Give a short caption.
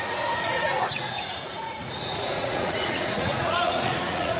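Indoor volleyball rally: the ball being struck with sharp smacks and sneakers squeaking on the court in short high chirps, over the chatter of many people echoing in a large hall.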